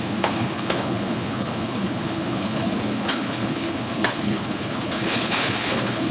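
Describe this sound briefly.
Noodles sizzling on a hibachi flat-top griddle while metal spatulas scrape and turn them.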